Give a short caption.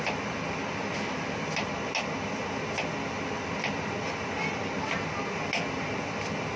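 Kitchen knife chopping on a wooden cutting board.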